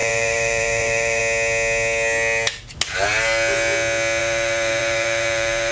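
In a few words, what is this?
hair clipper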